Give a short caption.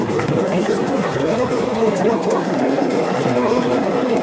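Miniature steam railway train under way, heard from a riding car: wheels running on the track with a steady rumble.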